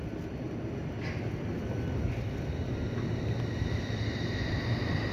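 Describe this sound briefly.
New Glasgow Subway train departing into the tunnel.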